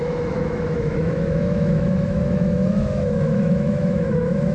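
Brushless motors and propellers of an iFlight Nazgul Evoque F5 five-inch FPV quadcopter whining at a fairly steady cruising throttle, the pitch wavering slightly, heard from the camera mounted on the drone.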